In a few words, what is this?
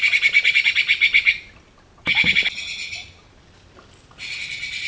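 animal call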